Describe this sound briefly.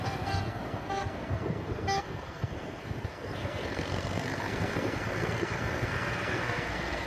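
Light-decorated tractors and a lorry tractor unit driving past in a line, engines running steadily over the hiss of tyres on a wet road.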